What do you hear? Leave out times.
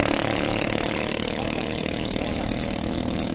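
Engines of racing bangka boats running at high speed.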